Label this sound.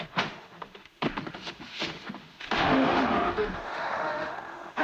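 gorilla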